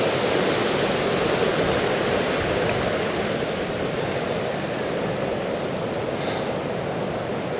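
Baspa river water rushing steadily over its bed, an even noise with no breaks.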